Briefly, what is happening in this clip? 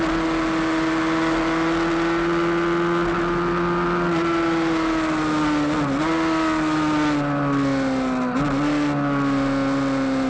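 Kawasaki ZX-6R 636 inline-four sportbike engine at high revs on track, heard onboard with wind rush. The pitch holds high, drops sharply a few times as the rider changes down for corners, and climbs slowly again as he drives out.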